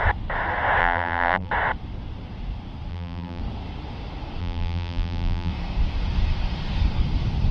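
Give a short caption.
Jet engines of a twin-engine airliner taxiing past.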